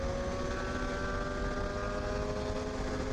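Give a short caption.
Kawasaki motorcycle engine under way, with heavy wind rush on the microphone.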